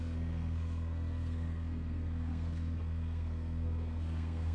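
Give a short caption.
Small fishing boat's motor running steadily under way.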